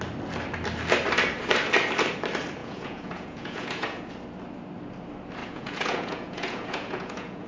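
A paper envelope being torn open, and the letter inside pulled out and unfolded. Crinkling, rustling paper comes in bursts, the longest in the first couple of seconds and shorter ones later.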